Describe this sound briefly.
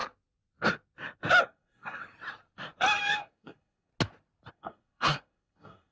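A person gasping and straining.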